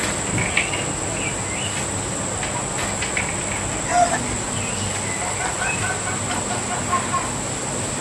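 Outdoor rural background: a steady, high-pitched insect drone with scattered short bird calls, the most prominent about a second in and about four seconds in, and a few faint clicks.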